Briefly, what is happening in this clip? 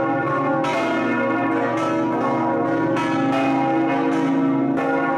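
The full peal of St Mark's Campanile's bronze church bells ringing together, swung in the traditional Venetian 'a slancio' way, with each clapper flying up to strike the upper side of its swinging bell.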